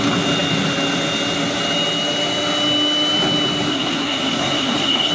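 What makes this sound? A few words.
food processor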